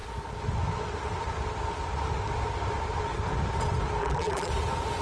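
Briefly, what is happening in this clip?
Wind rushing over the microphone and rolling road noise from a moving vehicle.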